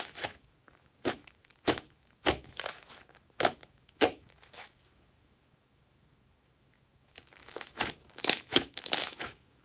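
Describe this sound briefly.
Glossy slime being squeezed, pressed and poked by hands, giving rapid runs of sharp clicks and crackles, in several spells with short quiet gaps between.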